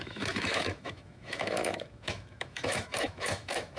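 Panasonic NV-870 VCR's tape mechanism clacking, a run of sharp clicks about three to four a second starting about one and a half seconds in, after some rustling. The repeated clacking is a glitch that happens sometimes with this machine.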